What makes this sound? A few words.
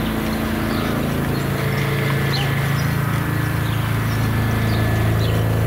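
helicopter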